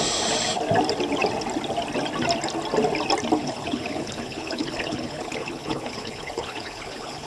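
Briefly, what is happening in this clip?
Scuba diver's regulator breathing heard underwater.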